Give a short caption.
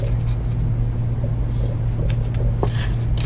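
Light clicks and rustles of a trading card being handled and slid into clear plastic card holders, over a steady low electrical hum.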